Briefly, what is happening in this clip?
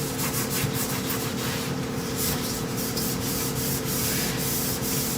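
A cloth rubbing and wiping over kitchen cabinet doors, with a few light knocks, over a steady low hum.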